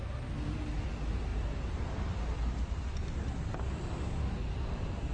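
Steady rushing noise with a deep low rumble from a self-serve car wash bay's high-pressure water equipment, with a faint click or two.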